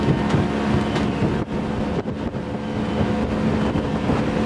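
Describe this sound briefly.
Motorboat engine running steadily at speed, a constant hum over the rush of water and wake along the hull.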